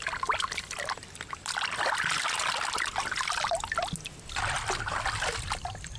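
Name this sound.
water splashing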